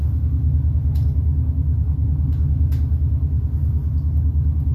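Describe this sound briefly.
Steady low hum of room noise, with scattered small clicks and taps as a small screwdriver and an X-ray exposure hand switch are handled.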